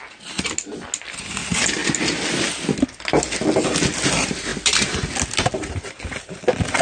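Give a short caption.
Box cutter slicing the packing tape on a cardboard box.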